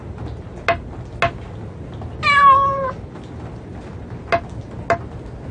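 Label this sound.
cat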